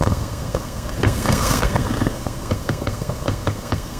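Scrapbook pages being turned by hand: faint paper rustling with scattered small ticks, and a brief swish of a page about one and a half seconds in.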